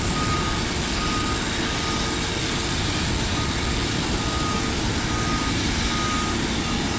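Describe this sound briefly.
A Boeing 747-8F freighter and its tow tug on the ramp: a steady high jet whine over a broad rumble.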